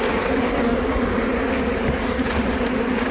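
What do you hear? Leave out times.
Honeybees from an opened hive buzzing as a steady hum while their comb frames are handled.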